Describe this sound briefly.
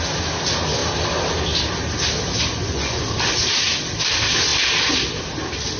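Shower spray running steadily as shampoo is rinsed out of long hair, with a few brief louder splashes.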